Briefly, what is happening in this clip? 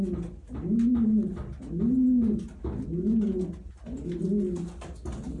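Domestic pigeons cooing inside their loft.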